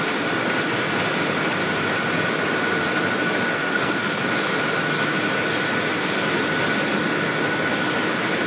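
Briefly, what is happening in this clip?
Bottled-water packing line running: the bottle conveyor and shrink-wrap packing machine make a steady machine noise with a constant high whine.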